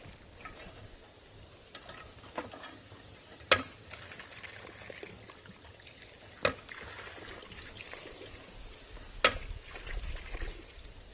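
Water trickling and splashing, with four sharp knocks about three seconds apart.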